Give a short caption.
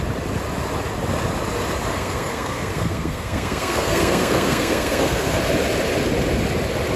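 Ocean surf and wind: a steady rushing noise that swells in surges several times as waves break.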